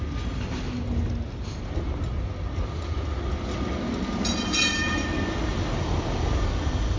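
Vintage yellow Lisbon street tram (Carris Remodelado) passing close by on its rails with a steady low rumble. About four and a half seconds in there is a brief shrill metallic sound, the loudest moment, as the tram goes by.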